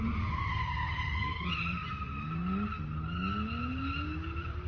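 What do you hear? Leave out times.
A car on a slalom course with its tyres squealing as it is thrown through the turns, over a steady low rumble. Its engine rises in pitch several times as it accelerates between the cones.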